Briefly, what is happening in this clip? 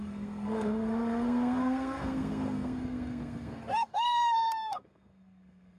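A car engine accelerating hard, its pitch climbing and dropping back at a couple of gear changes, heard from inside a Lamborghini's cabin with another car running alongside.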